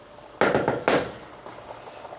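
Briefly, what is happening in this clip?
Scrubbing and wiping strokes rubbing over hard surfaces, with scattered knocks and clunks.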